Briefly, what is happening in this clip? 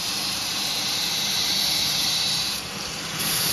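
Metal lathe turning a steel tie-rod ball stud, the cutting tool shaving the ball with a steady machining noise.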